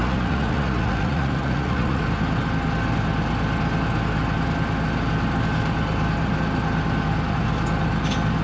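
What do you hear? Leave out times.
Tractor diesel engine running steadily.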